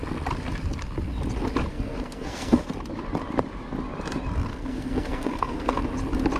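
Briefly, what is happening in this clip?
Cube Stereo Hybrid 140 e-mountain bike rolling fast down a dirt trail: tyre noise on the loose surface and wind rumble on the helmet-camera microphone, with frequent rattles and clicks from the chain and frame over bumps.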